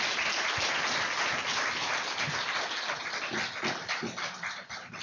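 Audience applauding, with dense clapping that eases a little, then cuts off suddenly near the end.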